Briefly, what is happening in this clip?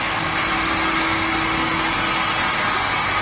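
Heat gun blowing steadily with a faint, even whine, melting a low-temperature solder sleeve and its heat-shrink over a spliced battery cable join.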